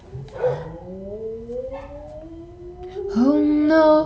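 A long howl-like wail that rises slowly in pitch for about three seconds, then a louder held note near the end.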